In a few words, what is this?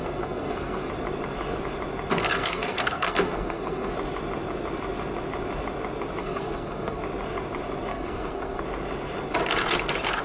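slide projector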